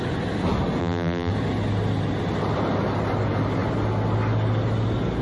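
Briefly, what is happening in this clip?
Large mining haul truck driving past loaded with rock, its diesel engine giving a steady, heavy drone with a strong low hum.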